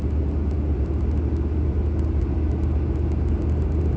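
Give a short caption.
Steady low rumble of road and engine noise from a car moving along a highway, heard from inside the car.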